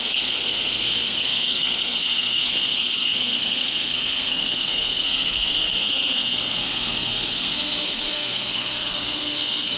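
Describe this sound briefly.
A gray squirrel gnaws and scrapes at a pine cone.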